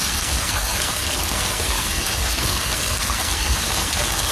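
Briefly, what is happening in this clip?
Steady rush of running water from a forest stream, even and unbroken, with a low rumble underneath.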